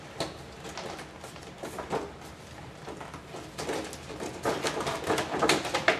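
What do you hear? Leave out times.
Cardboard toy box with a clear plastic window being handled and pried at.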